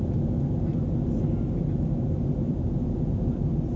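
Steady cabin noise of an Airbus A320neo climbing out after takeoff: a low, even rumble of its CFM LEAP-1A turbofan engines and the air rushing past the fuselage, heard from a window seat beside the wing.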